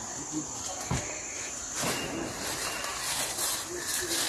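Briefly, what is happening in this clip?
Steady high insect drone, typical of crickets, under scattered rustles and short clicks.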